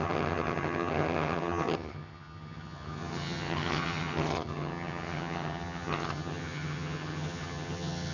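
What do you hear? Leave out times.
BMW M4's twin-turbo straight-six through a full Akrapovič exhaust, revving up and down repeatedly under acceleration.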